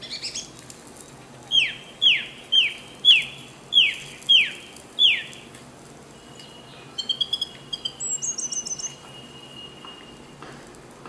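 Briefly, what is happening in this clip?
Songbirds chirping and calling on and off.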